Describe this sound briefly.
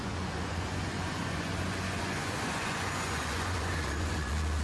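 Street traffic dominated by heavy diesel engines.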